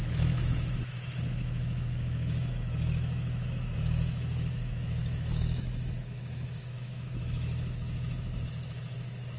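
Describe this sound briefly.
John Deere four-wheel-drive tractor's diesel engine running steadily while it pulls a rotavator through wet, puddled soil.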